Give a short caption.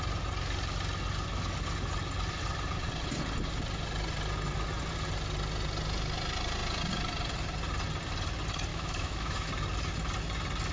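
Swaraj 744 XT tractor's three-cylinder diesel engine running steadily while hauling a loaded trailer.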